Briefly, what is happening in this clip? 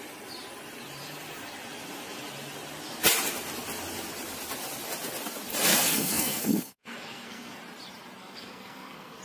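Outdoor background with faint, scattered bird chirps.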